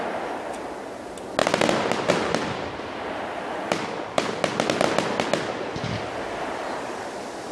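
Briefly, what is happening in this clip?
Fireworks bursting in the sky.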